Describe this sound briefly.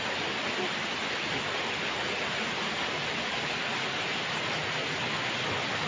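Small waterfall pouring down a rock face into a shallow rocky pool: a steady rush of falling, splashing water.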